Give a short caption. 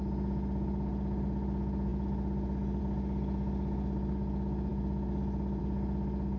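Steady hum of a SVARZ-MAZ-6235.00 trolleybus's running equipment.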